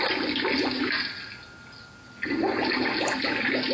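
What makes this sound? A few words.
water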